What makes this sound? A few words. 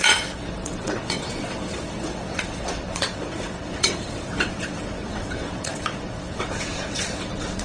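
cutlery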